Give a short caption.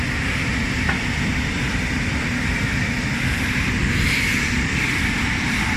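Steady low rumble and hiss of outdoor refrigeration condensing units running.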